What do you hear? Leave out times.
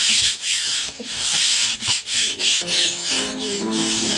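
Stiff hand brush scrubbing the wet, soapy cover of a foam mattress, a hissing rub of repeated strokes.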